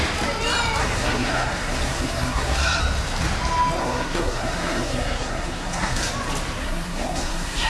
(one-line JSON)
{"title": "Gare d'Aix-en-Provence TGV, Aix-en-Provence, France - hall ambience", "date": "2014-01-11 08:00:00", "description": "Aix-en-Provence TGV station, hall ambience from a 1st floor platform", "latitude": "43.46", "longitude": "5.32", "altitude": "188", "timezone": "Europe/Paris"}